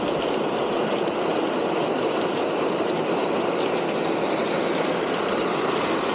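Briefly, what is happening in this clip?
Rain falling steadily on a tin roof: a dense, even patter of drops on the metal that neither swells nor lets up.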